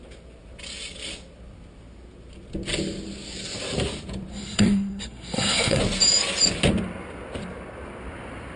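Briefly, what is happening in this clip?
Handling noise on a helmet-mounted action camera.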